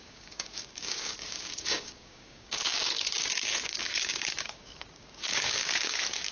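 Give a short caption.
Clear plastic bags holding plastic model-kit sprues crinkling as hands rummage in the box and lift a bagged sprue out.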